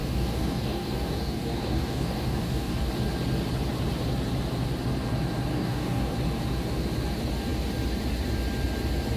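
Diesel locomotive engine running close by: a loud, steady drone with a thin steady whine above it, starting abruptly a moment in.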